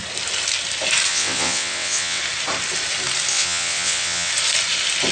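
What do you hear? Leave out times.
A floured ling fillet laid into hot oil in a frying pan, sizzling as soon as it goes in.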